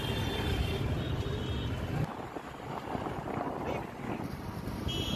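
Street traffic and vehicle engines heard from a moving vehicle, with heavy wind rumble on the microphone that drops away about two seconds in. Short high tones come a few times over the traffic.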